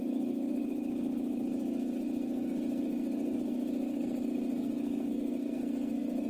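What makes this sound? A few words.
air compressor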